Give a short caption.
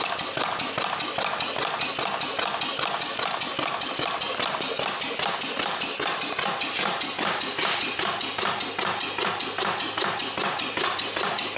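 1883 Crown pumping engine, a flame-ignition, non-compression gas engine with a spool valve, running steadily on a hydrogen-propane illuminating-gas mix. It makes a rapid, even clatter of mechanical clicks and knocks.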